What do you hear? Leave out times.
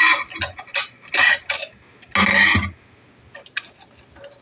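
A small screwdriver turns a screw in a plastic toy train truck, with scattered clicks and ticks from the plastic parts as they are handled.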